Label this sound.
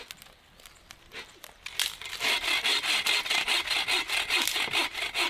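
hand saw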